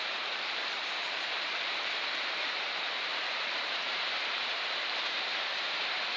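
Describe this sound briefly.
Shallow, rocky river rushing over stones, a steady rushing of water.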